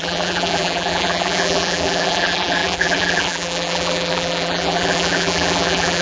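String trimmer engine running steadily while its line cuts overgrown grass along a rock edge, with a brief dip in engine speed about three seconds in.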